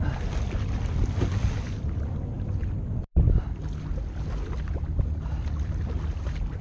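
Wind buffeting the microphone over water sloshing and splashing against a sea kayak's hull as it is paddled through choppy waves. The sound cuts out for an instant about three seconds in.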